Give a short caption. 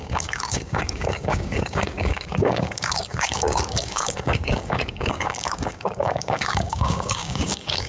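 Crisp fried food being bitten and chewed close to the microphones: a dense, irregular run of crunches and crackles.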